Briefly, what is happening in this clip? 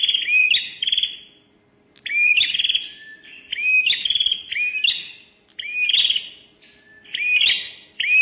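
Prenjak (ashy tailorbird) giving its loud 'nembak' shooting call.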